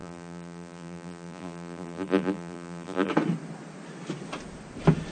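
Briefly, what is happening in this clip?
Scattered knocks, clanks and scrapes from hand work on a bare RV subfloor as carpet tack strip is pried up.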